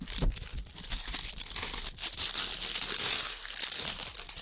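Loud, continuous crinkling and tearing of the wrapping on a cardboard perfume box as it is unwrapped by hand, in dense crackles close to the microphone.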